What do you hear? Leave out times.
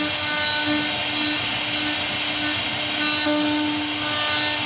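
CNC router spindle running steadily with a V-bit, carving a relief pattern into a wooden board. It makes a constant whine over the cutting noise, and the whine swells and eases in patches as the bit works along the pattern.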